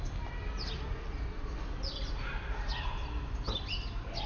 Elsenstr., Treptow, Berlin - residential area, ambience
ambience around house near Elsenstr.
Sonic exploration of areas affected by the planned federal motorway A100, Berlin.
(SD702, Audio Technica BP4025)